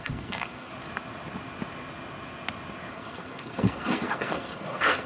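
Brittany fetching a thrown toy on carpet: a few soft taps and knocks, a quiet stretch, then more scuffling and a short dog sound near the end.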